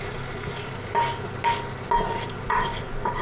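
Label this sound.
sizzling oil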